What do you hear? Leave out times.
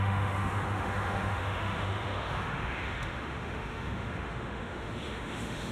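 Road traffic on the avenue beside the path: steady noise of cars passing.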